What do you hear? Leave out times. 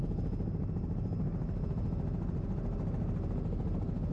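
Robinson R44 helicopter's rotor and engine running steadily in flight, heard from inside the cabin with the side open to the wind.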